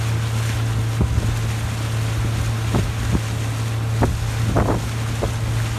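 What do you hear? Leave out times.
Motorboat engine running steadily at towing speed, a constant low drone under the rush of wind and wake. Wind buffets the microphone, with frequent short gusts.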